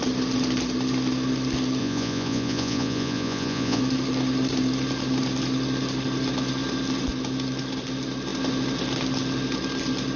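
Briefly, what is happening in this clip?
Countertop blender motor running steadily, blending a slush of Sprite, gummy candies and ice pops in a glass jar.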